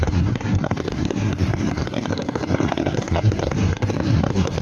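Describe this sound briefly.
Fireworks display: aerial shells bursting in a dense, unbroken barrage of bangs with no pauses between them.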